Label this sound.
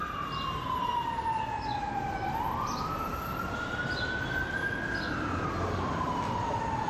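siren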